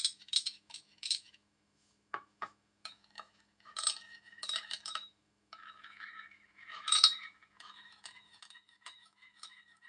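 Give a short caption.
Metal spoon clinking and scraping against a small ceramic bowl while stirring instant coffee into hot water. Irregular light taps, each with a brief ringing tone.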